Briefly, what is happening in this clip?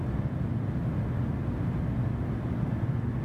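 Interior running noise of a JR Central N700A Shinkansen heard from inside the passenger cabin: a steady, even rumble with a faint high whine held at one pitch.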